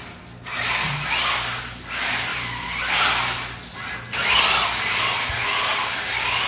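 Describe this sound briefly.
WLtoys 10428-B2 1:10 4WD RC car's electric motor and drivetrain whining as it drives over a tile floor. The whine comes in bursts, rising and falling in pitch with the throttle, with brief pauses between runs.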